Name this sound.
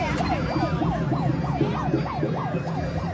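siren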